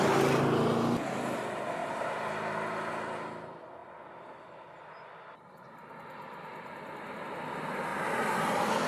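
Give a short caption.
Land Rover Defender's 5.0-litre supercharged V8 driving by.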